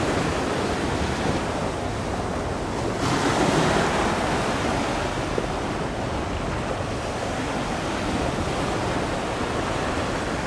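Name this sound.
water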